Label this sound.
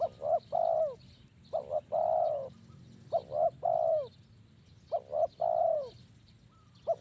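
dove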